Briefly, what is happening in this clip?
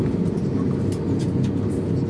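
Cabin noise inside an Airbus A350-900 taxiing: a steady low rumble of its Rolls-Royce Trent XWB engines at taxi power and its wheels rolling on the taxiway, with a faint steady tone above it and scattered light clicks.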